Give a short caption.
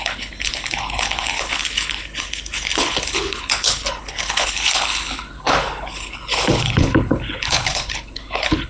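Paper envelopes being cut with scissors, torn and opened by hand: faint, scattered crinkles, rustles and tearing snaps.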